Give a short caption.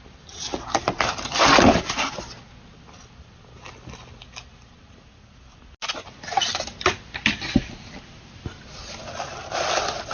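Paper and card packaging handled.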